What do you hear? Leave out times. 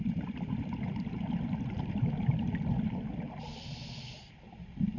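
Scuba diver breathing through a regulator underwater: a short high hiss on each inhale.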